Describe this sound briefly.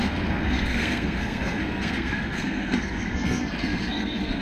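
Loaded freight boxcars rolling past at speed.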